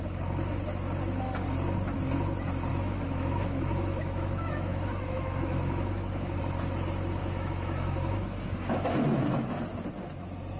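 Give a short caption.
Four-cylinder diesel engine of a Mahindra 575 DI tractor running steadily at low speed.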